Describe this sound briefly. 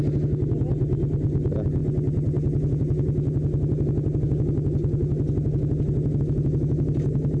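Motorcycle engine running steadily at idle with a fast, even exhaust pulse, loud and close.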